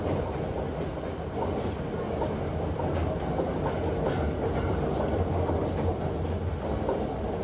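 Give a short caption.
Hankyu 7300 series electric train with Toyo IGBT VVVF traction equipment running at speed, heard from inside the car: a steady rumble of wheels on rail with scattered joint clicks and a faint steady tone.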